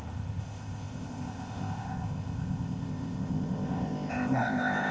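A rooster crows once, about four and a half seconds in, a call lasting a little over a second. Under it runs a steady low hum that grows louder.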